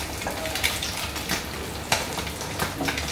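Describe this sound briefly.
A duck egg frying in oil in a frying pan, sizzling steadily.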